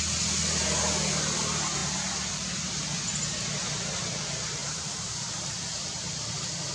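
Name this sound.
traffic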